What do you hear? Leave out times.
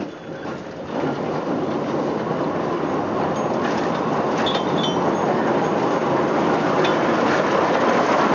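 Old narrow-gauge electric mining locomotive running on its rails.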